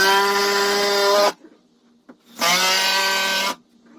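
Cordless drill driving long wood screws into a stud, in two runs: a steady motor whine of about a second and a half, a pause, then a second run of about a second.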